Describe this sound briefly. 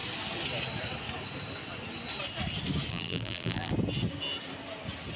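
Busy street noise: vehicles passing and people talking.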